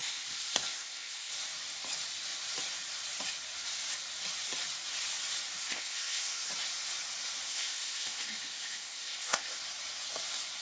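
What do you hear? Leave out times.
Sliced meat sizzling in a steel wok while a metal ladle stirs it, scraping and clinking against the pan.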